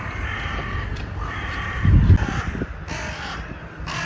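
Crows cawing repeatedly, harsh calls one after another. A short low thump about two seconds in.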